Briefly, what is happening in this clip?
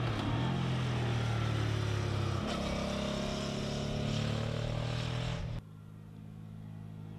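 Suzuki V-Strom 650 XT's 645 cc V-twin engine as the motorcycle rides past, its pitch rising as it accelerates.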